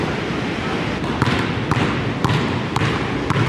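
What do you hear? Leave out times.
Basketball being bounced on a hardwood gym floor.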